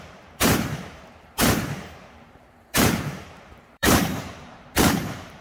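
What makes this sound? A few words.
shotgun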